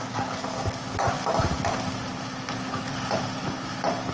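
A spoon clicking and scraping against a kadhai as onion paste is stirred and sautéed in oil, about six light taps spread out, over a faint frying sizzle.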